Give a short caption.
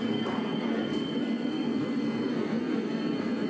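London Underground 2009 Stock train departing.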